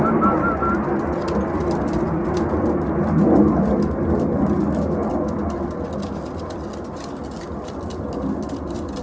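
Domestic pigeons cooing at a feeder over a steady rumbling noise; the sound is loudest about three seconds in and eases off over the second half.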